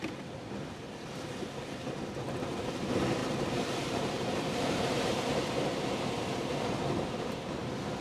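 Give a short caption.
Tropical-storm wind and driving rain buffeting a vehicle.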